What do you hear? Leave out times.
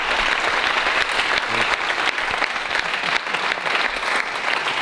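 Steady applause from a small crowd of a few dozen people clapping their hands.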